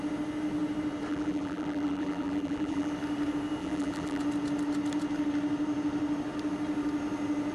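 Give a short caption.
Jet airliner engines running at taxi power: a steady drone with a strong, even low hum.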